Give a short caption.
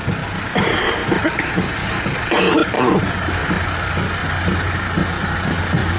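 Small narrow-gauge diesel locomotive running as it approaches.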